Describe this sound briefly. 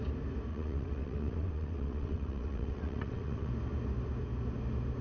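Steady, loud cabin noise of an aircraft in flight: engine and airflow rumble heard from inside the cabin of a reduced-gravity research plane.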